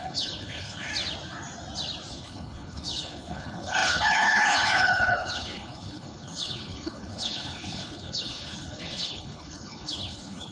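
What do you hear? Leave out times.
Morning birds calling.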